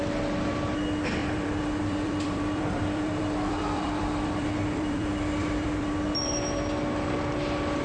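Steady factory-floor machinery hum with a constant low tone, and a few faint clicks.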